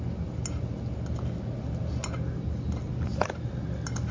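A dog licking an empty ceramic plate on a tile floor, with a few sharp clinks as the plate and her collar tag knock about; the loudest comes a little over three seconds in.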